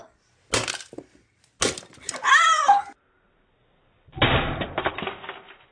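A small plastic battery gadget being smashed: two sharp cracking blows about a second apart, then a brief high-pitched voice. A little later the crash plays again slowed down, duller and deeper, with a rapid patter of breaking pieces.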